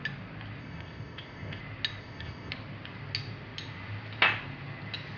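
A metal spoon tapping and clinking against glass bowls while flour is spooned out: a scatter of light clicks, with one louder knock about four seconds in, over a low steady hum.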